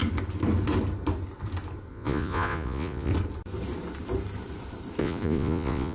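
A metal ladle stirring soup at a rolling boil in a stainless steel pot, knocking against the pot a few times over the bubbling. The loudest knocks come about half a second in and near the end.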